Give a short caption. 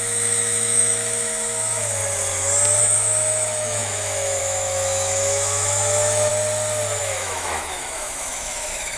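EXI RC helicopter's motor and rotor whining steadily at speed on the ground.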